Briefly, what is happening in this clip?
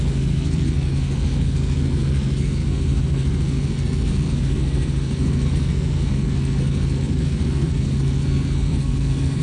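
Helicopter in flight heard from on board: turbine and rotor noise as a loud, unchanging drone with a strong low hum.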